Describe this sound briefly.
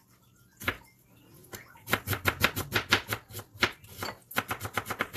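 Knife slicing an onion on a cutting board.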